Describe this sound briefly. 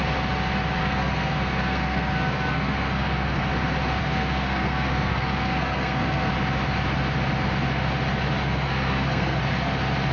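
Water taxi's engine running steadily underway, heard on board as a loud, even drone with a thin constant whine above it.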